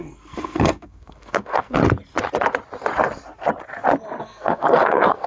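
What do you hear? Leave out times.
Close handling noise: an irregular run of sharp knocks and clacks with rubbing and rustling, as a phone is gripped and moved about by hand.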